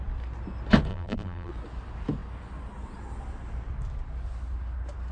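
Ford Focus estate tailgate being opened: a sharp latch click about half a second in, followed by two lighter clunks as the tailgate lifts.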